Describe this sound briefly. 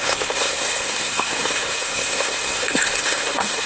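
Motor oil pouring from a plastic jug through a funnel into the engine's filler neck, a faint steady trickle with a few light clicks.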